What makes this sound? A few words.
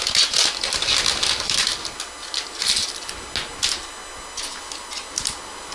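foil wrapper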